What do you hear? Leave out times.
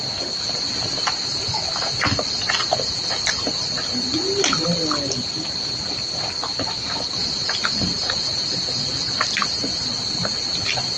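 Crickets chirping in a steady high trill, with scattered short clicks and smacks from rice being mixed and eaten by hand from a steel bowl.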